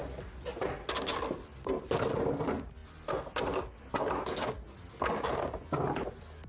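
Plastic side and tank covers of a Bajaj Pulsar NS 200 being handled and worked loose: irregular bursts of plastic rubbing, scraping and knocking, with a tool at a cover fastener.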